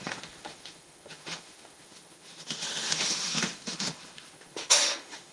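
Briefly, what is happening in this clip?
Cardboard shipping carton being opened by hand: packing tape torn from the seam and flaps scraped and pulled open, in irregular rustles, scrapes and knocks.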